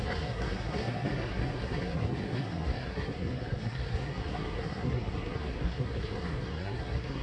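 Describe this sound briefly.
A freight train's boxcars and refrigerator cars rolling past at speed: a steady heavy rumble with the clack of wheels over rail joints and a faint thin whine that comes and goes.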